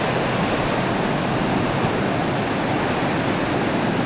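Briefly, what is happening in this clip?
Large ocean waves breaking, a continuous rush of surf and churning whitewater.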